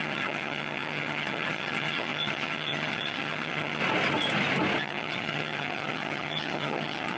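Farm tractor running steadily while driving across rough pasture, its engine noise mixed with scattered rattles and knocks from the machine.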